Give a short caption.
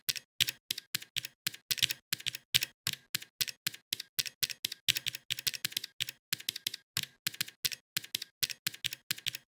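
Rapid typing on a computer keyboard.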